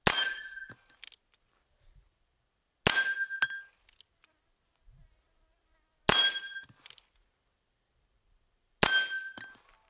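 Four shots from a Heritage Tactical Cowboy single-action revolver, about three seconds apart, each followed by a short metallic ring, typical of steel targets being hit.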